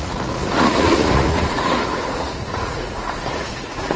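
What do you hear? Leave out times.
Snowboard sliding and scraping over hard-packed snow.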